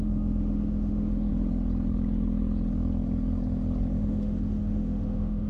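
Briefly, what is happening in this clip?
Small boat's outboard motor running steadily underway, a constant low drone with a steady hum.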